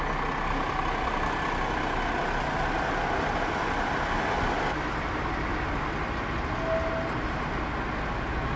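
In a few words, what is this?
bus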